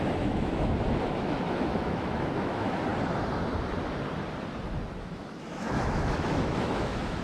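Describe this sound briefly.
Wind buffeting the microphone over the steady wash of surf.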